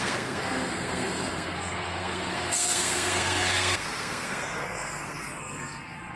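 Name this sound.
traffic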